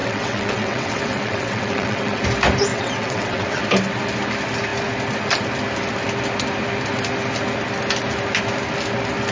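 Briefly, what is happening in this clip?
Rice frying in a pan: a steady sizzle over a faint hum.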